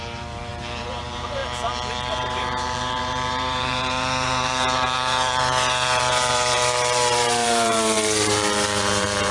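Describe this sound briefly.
Engine and propeller of a radio-controlled model warbird running in flight and making repeated passes.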